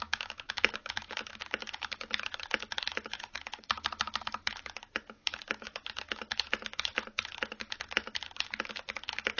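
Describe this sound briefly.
Fast, continuous typing on an NK65 Milkshake Edition mechanical keyboard, with a polycarbonate case, an aluminium plate, prelubed NK_ Silk Yellow linear switches and PBT Cherry-profile keycaps: a dense stream of keystrokes broken by a few momentary pauses.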